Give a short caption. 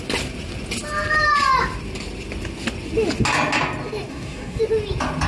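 Black metal gate being closed and locked by hand: scattered metallic clicks, knocks and rattles from the lock and the gate's bars.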